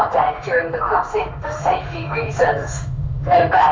Transbaltic Ferry Rostock - Gedser
not only due to its scenic view into the plumb grey sea but also to the lustbringing opportunities onboard, a ferry ride is probably one among the most beautiful things life can offer...